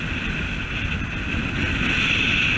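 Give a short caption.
Strong wind buffeting the microphone over rough sea, with waves breaking and washing against the jetty's rocks as a continuous rumble and hiss.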